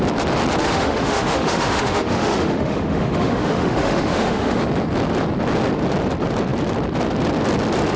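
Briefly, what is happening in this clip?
Strong wind buffeting the microphone on an exposed ridge.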